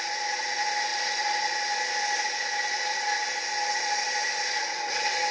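Small secondhand electric water pump switched on for a test run on the bench, its motor running steadily with a high whine over a whirr, without water.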